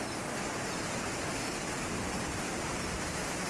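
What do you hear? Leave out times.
Hurricane-force wind blowing hard and steadily through trees.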